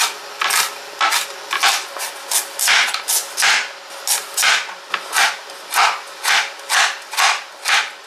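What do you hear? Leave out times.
Ceramic-coated kitchen knife chopping vegetables on a wooden cutting board.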